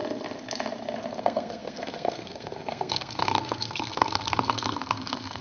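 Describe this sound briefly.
A thick chocolate-banana shake is poured in a stream into a tall glass, gurgling and spattering as the glass fills.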